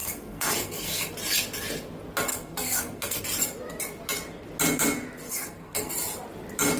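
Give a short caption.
A slotted stainless-steel spoon scraping and clinking against a stainless-steel kadai as a thick masala paste is stirred and sautéed. The strokes come irregularly.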